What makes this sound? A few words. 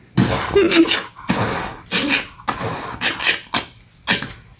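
dog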